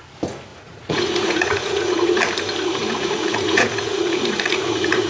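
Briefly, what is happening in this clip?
Electric drip coffee maker brewing into its glass carafe.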